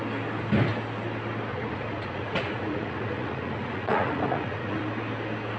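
Sharp knocks and light clatter of a metal whipped-cream dispenser being handled and set down on a counter: two louder clunks, about half a second in and about four seconds in, over a steady low hum.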